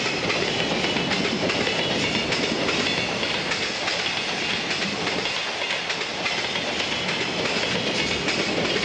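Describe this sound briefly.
A long JR Freight container train passing close by: a steady, loud rumble and clatter of the container wagons' wheels running on the rails.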